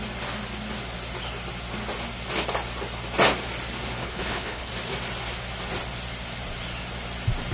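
Mushrooms frying in oil in a stainless steel pan: a steady sizzle with a few sharp pops, the loudest about three seconds in. A low bump near the end.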